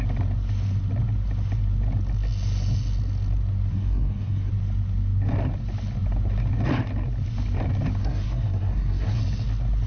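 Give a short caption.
Small outboard motor running steadily at speed on an inflatable boat, with water rushing in the wake.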